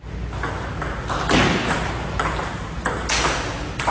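Table tennis ball being hit back and forth, sharp irregular clicks of the celluloid/plastic ball off rubber paddles and the tabletop, a few each second, over a low steady hum.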